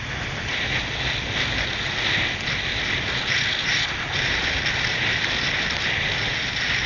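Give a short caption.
Steady rush of wind buffeting the microphone and water spray hissing off a water ski as it is towed at racing speed over a boat's wake.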